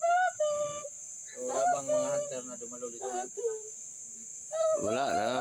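Crickets chirring in a steady high drone, with a loud, high-pitched wavering voice in the first second and again near the end, and quieter talk in between.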